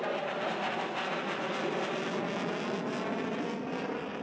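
Twin turbofan engines of a Sukhoi Su-30SM fighter passing overhead: steady jet noise that swells at the start and eases off slightly near the end.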